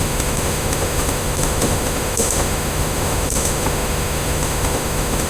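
Typing on a computer keyboard: light keystrokes at an uneven pace over a steady low hum.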